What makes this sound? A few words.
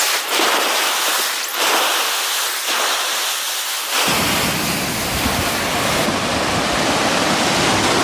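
sea waves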